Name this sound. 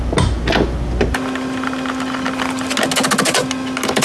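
power driver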